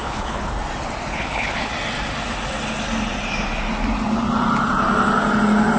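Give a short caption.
City bus traffic at a bus stop. Steady road noise.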